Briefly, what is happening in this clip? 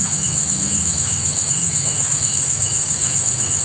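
Insect chorus: a steady, shrill, high-pitched drone with rhythmic chirping pulsing through it, typical of crickets.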